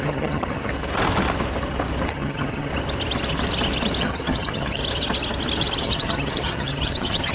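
A flock of caged European goldfinches chirping, many short high calls overlapping, growing dense from about two and a half seconds in as the cage lids are opened. A brief loud burst comes about half a second in.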